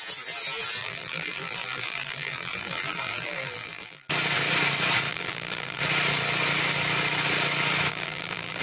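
Pressure washer's small Honda GC160 engine. For about four seconds it runs unevenly, pulsing and fading away, then the sound switches abruptly to steady loud running with a constant low hum.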